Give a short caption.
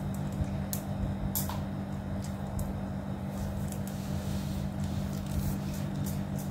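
Cats eating dry kibble from stainless steel bowls: scattered small crunches and clicks over a steady low hum.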